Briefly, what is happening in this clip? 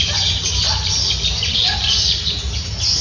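Birds chirping outdoors: many short, high calls, overlapping at times, over a faint low steady hum.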